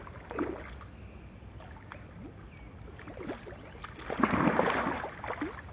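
Water splashing and sloshing in the shallows as a hooked carp is worked into a landing net, with a louder burst of splashing about four and a half seconds in.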